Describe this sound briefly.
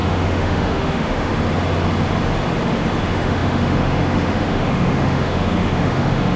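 Steady rumble and hiss of trains standing at a station platform, with a low engine hum that swells and fades.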